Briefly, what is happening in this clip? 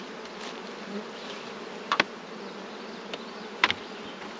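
Honey bees buzzing steadily around open-air beehives.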